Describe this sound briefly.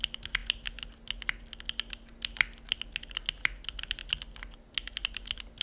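Steady fast typing on a NEO65 gasket-mount mechanical keyboard with an aluminium plate, no foam, lubed JWICK Molly linear switches and Cherry-profile keycaps: a dense, even run of clacky keystrokes.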